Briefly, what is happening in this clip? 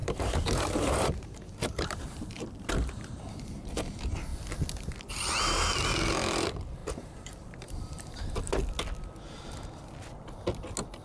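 Knocks and clatter of metal roof shingle panels being handled and set on the roof.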